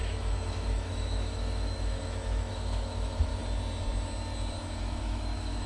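Steady hum of engine-room machinery, a deep rumble with a thin high whine over it, and a single sharp knock about three and a half seconds in.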